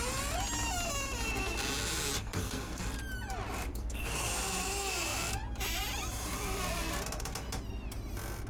sea room, Novigrad, Croatia - moody tales
built in closet, open windows